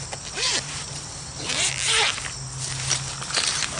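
A zipper being pulled open on the mesh pocket on the back of a fabric solar panel, in short strokes with the longest pull about two seconds in, followed by a couple of sharp clicks near the end.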